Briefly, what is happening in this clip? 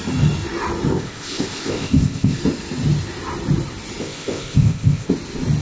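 Richpeace automatic folding KN95 mask production line running: a steady mechanical clatter and hiss.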